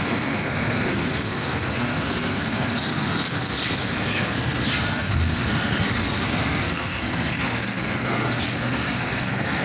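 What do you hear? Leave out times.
Insects calling in a steady, high-pitched chorus that keeps up without a break.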